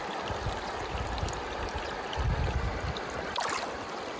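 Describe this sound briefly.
Shallow mountain stream running steadily over rocks.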